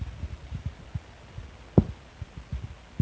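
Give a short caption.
Soft, irregular low thumps of footsteps on an RV's interior floor as someone walks through it.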